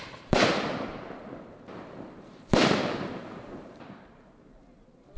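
Fireworks going off: four sharp bangs, a lighter one and then a loud one half a second later, then two more loud ones about two and a half seconds apart, each dying away in a long echo.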